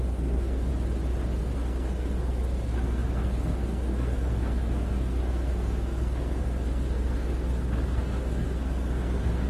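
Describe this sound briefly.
Steady, unbroken low rumble of a moving train, heard from inside a railway carriage.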